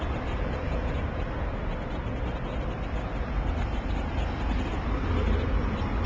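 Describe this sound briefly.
Steady city traffic noise: a continuous low rumble of passing vehicles.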